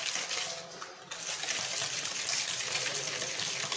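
Hand whisk beating a wet batter of ghee, sugar and eggs in a plastic bowl: quiet, rapid ticking and swishing of the wires against the bowl.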